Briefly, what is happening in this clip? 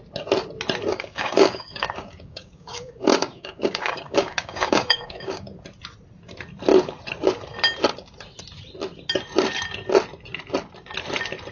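A person chewing hard chunks of edible clay.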